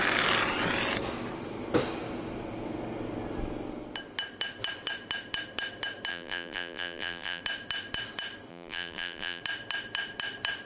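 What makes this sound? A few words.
torch, hammer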